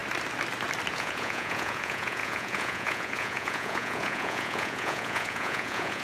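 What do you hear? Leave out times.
Audience applauding: many hands clapping in a steady, dense patter.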